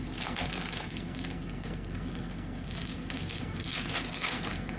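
Foil wrapper of a Panini Select football card pack crinkling as it is torn and peeled open by hand. The crinkle comes in short bursts, about half a second in and most loudly around four seconds in.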